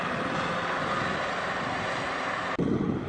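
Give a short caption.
Farm tractor engines running steadily while hauling loaded trailers.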